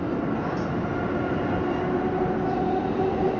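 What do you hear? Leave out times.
R160 subway car running at speed between stations: a steady rumble of wheels on rail.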